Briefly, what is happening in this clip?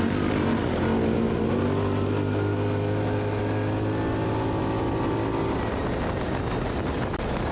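ATV engine running and revving.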